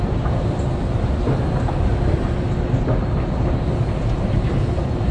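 Steady low noise of a metro station heard while riding an escalator, with a faint steady hum and no distinct events.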